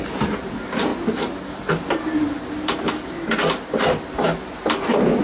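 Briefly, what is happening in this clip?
A metal blade scraping caked dirt off the inside walls of an old wooden box in quick, irregular strokes, with loose grit knocking and rattling against the wood.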